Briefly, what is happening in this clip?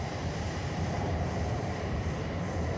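São Paulo Metro Line 4-Yellow train running through a tunnel, heard from inside the car: a loud, steady rumble of wheels on rails.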